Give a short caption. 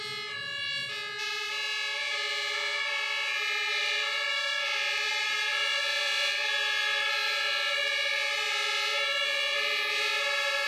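Fire engine two-tone siren (German Martinshorn), alternating steadily between a high and a low note.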